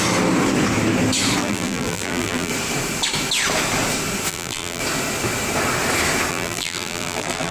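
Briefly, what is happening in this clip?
1500 mm kitchen towel paper converting machine running.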